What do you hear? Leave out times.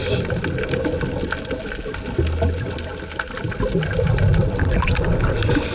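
Underwater sound from a scuba diver's camera.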